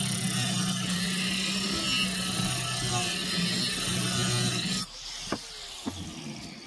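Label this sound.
angle grinder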